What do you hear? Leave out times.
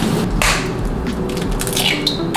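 Metal utensils clinking and scraping against a pan while cooking.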